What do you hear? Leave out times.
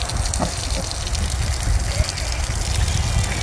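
A sow and her piglets eating: wet smacking and small irregular crunches as they chew watermelon and root through scattered grain feed, over a steady low rumble.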